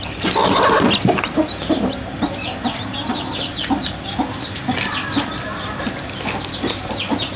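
Newly hatched chicks peeping in quick, high chirps under a broody hen, with the hen clucking now and then. A louder rustling burst comes about half a second in.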